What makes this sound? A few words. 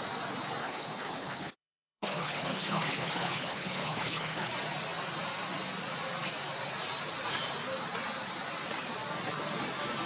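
cicadas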